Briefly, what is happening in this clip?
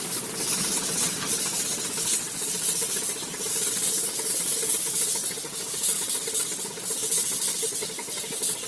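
Ride-on miniature steam locomotive running past with steam hissing steadily.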